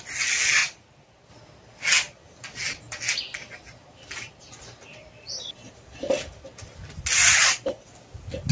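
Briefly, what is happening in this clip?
Birds chirping, mixed with short scratchy strokes of a pencil drawing on a concrete wall.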